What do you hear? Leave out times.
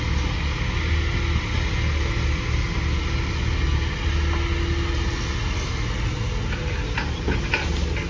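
Diesel engines of heavy construction machinery running steadily with a low drone, with occasional metallic knocks and clanks.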